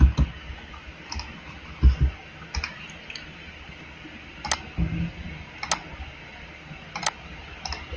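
Computer mouse clicking while points are picked to draw a curve in CAD software: a few faint clicks early on, then four sharper single clicks spaced about a second apart in the second half, with a few faint low thumps between.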